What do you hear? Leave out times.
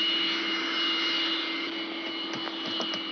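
Jet airliner engines running at idle: a steady high whine over a low hum and rushing noise, with a few faint knocks.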